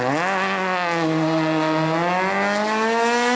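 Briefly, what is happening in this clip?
Renault Clio R3 rally cars' 2.0-litre four-cylinder engines revving hard through the gears, the pitch climbing and dropping again and again with the shifts and the braking for corners. Several cars pass one after another, with tyres squealing at times.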